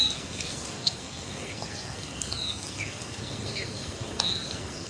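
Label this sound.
bird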